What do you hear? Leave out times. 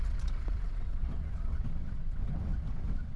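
Cab interior of a moving goods truck: steady low engine drone with tyre and wind noise.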